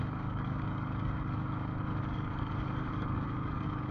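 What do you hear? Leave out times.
Cruiser motorcycle engine running steadily while the bike is ridden at an even speed, a constant low drone with road and wind hiss over it.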